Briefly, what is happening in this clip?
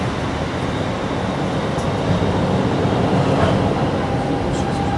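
Steady low mechanical rumble of a passing vehicle, growing louder over the stretch.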